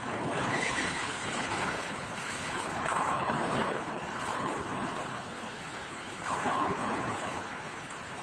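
Busy bowling alley din: a steady rumble of balls rolling down the lanes, swelling a little about three seconds in and again near seven seconds.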